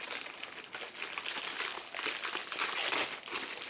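Plastic Twinkie wrappers crinkling as two individually wrapped snack cakes are opened by hand, a dense crackle that peaks about three seconds in.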